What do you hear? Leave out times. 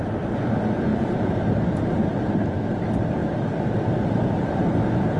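Chiba Urban Monorail Urban Flyer 0 series suspended monorail running at speed, heard inside the car: a steady rumble from its rubber-tyred bogies in the overhead beam with a faint motor whine.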